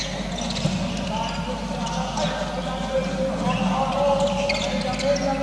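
Handball game sound on an indoor court: the ball bouncing and players' footsteps on the court floor, with players' and bench voices calling out.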